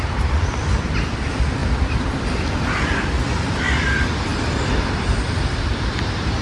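Steady low outdoor street rumble, with two short calls about two and a half and three and a half seconds in.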